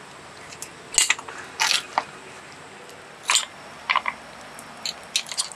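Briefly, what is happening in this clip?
Metal tongs and cooked clam shells clacking as opened clams are lifted from the pot and dropped into a ceramic bowl. Scattered sharp clicks.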